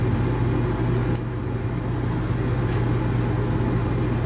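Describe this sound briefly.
Steady machine hum with a strong low drone and a little hiss above it, like an air conditioner or fan running, with a few faint clicks.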